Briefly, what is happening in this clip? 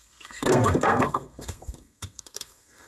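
Screw-type cylinder liner puller being cranked to draw a cylinder liner out of a diesel engine block: scattered clicks and scrapes of the screw and handle.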